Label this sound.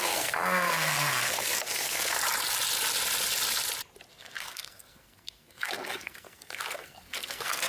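water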